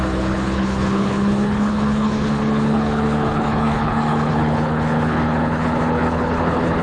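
A motorboat's engine running steadily underway, its pitch creeping slowly upward, over a constant rush of wind and water.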